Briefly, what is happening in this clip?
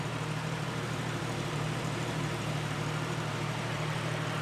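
An engine idling steadily with a low hum that swells and eases slightly.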